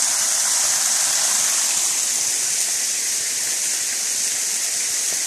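Water from a natural spring running and splashing in a steady rushing hiss.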